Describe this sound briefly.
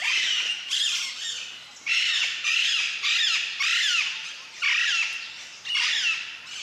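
Parakeets calling.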